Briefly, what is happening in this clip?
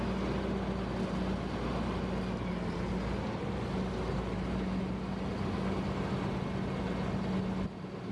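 A Challenger MTC775E rubber-tracked tractor's diesel engine running with a steady hum as the tractor drives about, with running noise from the tracks.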